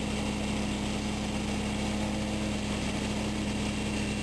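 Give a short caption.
John Deere 1032 snowblower, fitted with a new high-horsepower engine, running steadily with its belts and auger turning.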